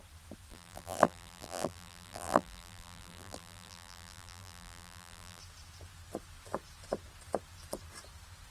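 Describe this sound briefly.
Chef's knife dicing onion on a plastic cutting board.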